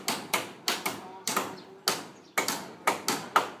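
Rapid, uneven series of sharp hammer blows on timber, about three or four a second, as the wooden frame of a stilt house is worked on. Faint voices underneath.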